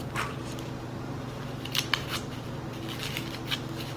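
Paper crinkling and rustling in a few short crisp sounds as a homemade paper squishy is handled and stuffed with tissue by hand. One comes just after the start, a cluster about two seconds in, and more between three and four seconds, over a low steady hum.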